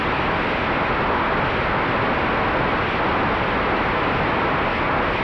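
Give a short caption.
Mini Drak FPV racing quadcopter's motors and propellers running in fast flight, heard from its onboard camera: a loud, steady, noisy buzz with faint steady whine tones through it.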